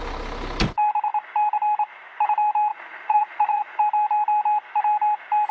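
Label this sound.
radio beeps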